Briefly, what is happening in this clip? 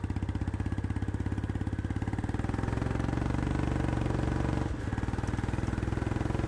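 Royal Enfield Bullet motorcycle engine running as the bike pulls away and rides on, heard through a microphone mounted on the bike.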